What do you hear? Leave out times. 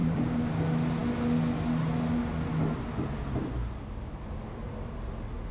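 West Midlands Railway Class 172 diesel multiple unit moving past along the platform.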